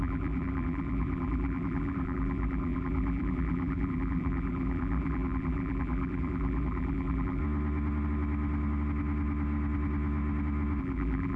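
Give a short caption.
2017 Aprilia Tuono V4 1100's V4 engine running at cruising speed, heard from the rider's seat. It holds one steady engine note with no revving, mixed with a steady rush of noise.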